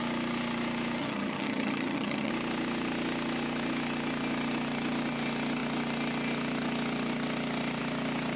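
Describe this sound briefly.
Gasoline engine of a Norwood LumberMate portable bandsaw mill running steadily.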